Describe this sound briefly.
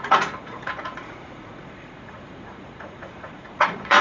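Light clicks and knocks of a garden tractor's sheet-metal dash tower being handled.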